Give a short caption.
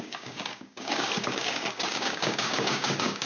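Cardboard parcel and its packing being opened by hand.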